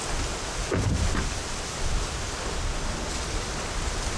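Steady outdoor background noise with a low rumble. About a second in come two short sounds that fall in pitch.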